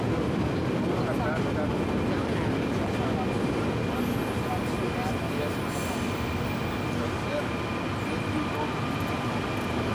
Lisbon, Oriente train station, platform - minutes to departure to Porto
regular platform activity. waiting passengers talking, train arrives and departs on another platform, suitcase wheels rattle, phone conversations.
Lisbon, Portugal, 29 September 2013, 11:30